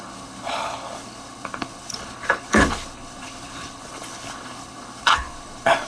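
A few knocks and clicks on a table, the loudest a single sharp knock about two and a half seconds in, with a faint low steady hum underneath.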